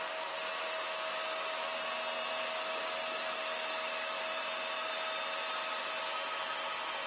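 Virutex AG 98 hot-air edge bander running steadily, its blower giving a constant rushing noise with a steady whine, as it is drawn along a board's edge gluing on edge banding.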